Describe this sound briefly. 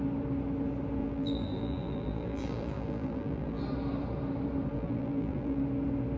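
Steady hum of a large indoor tennis hall's ventilation.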